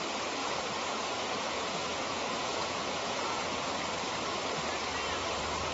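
Mountain stream running over rocks and a small cascade: a steady, unbroken water noise.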